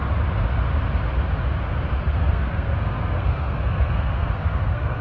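Jet airliner's engine noise during its landing rollout on a wet runway: a loud, steady rush over a heavy low rumble, which is partly wind on the microphone.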